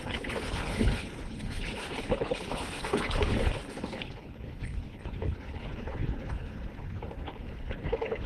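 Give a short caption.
Mountain bike tyres rolling and swishing through dry meadow grass and fallen leaves, a rustling, crackly noise that swells and fades in uneven waves.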